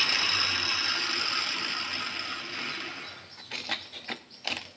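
Handheld electric marble cutter's whir fading away over about three seconds, followed by several light clicks and knocks of cut marble tile pieces being set against each other.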